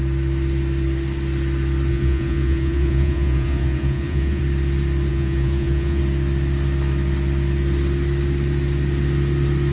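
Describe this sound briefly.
Diesel engine of a compact construction machine running steadily at a constant pitch.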